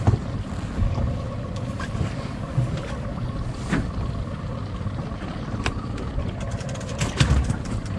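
Small fishing boat's motor idling steadily, with several sharp knocks and a quick run of clicking over the last few seconds.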